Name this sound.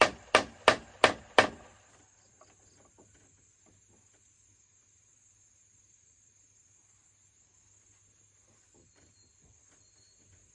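hammering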